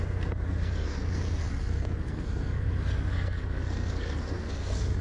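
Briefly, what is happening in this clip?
Heavy wind buffeting the microphone over the wash of open-sea water along a boat's hull.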